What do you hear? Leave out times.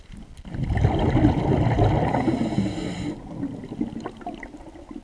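A scuba diver's exhaled air bubbling out of the regulator underwater.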